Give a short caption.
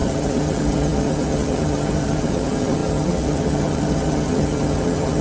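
Steady electrical mains hum with a low background hiss, a constant buzz with many even overtones that does not change.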